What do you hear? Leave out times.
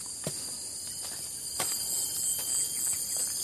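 Insects keeping up a steady high chorus with a pulsing trill, with a few footsteps on a dirt path.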